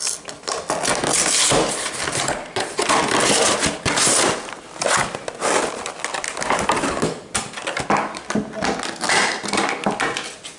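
Cardboard collection box being opened and its clear plastic blister trays slid out and handled: irregular rustling, scraping and sharp clicks of cardboard and thin plastic.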